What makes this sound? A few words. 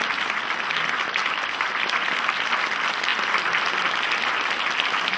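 applause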